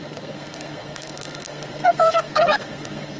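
Small plastic clicks and taps as an AA battery is handled and pressed into a wireless mouse's battery compartment, with one sharp click about a second in. About one and a half seconds in, a few short chirping animal calls rise and fall.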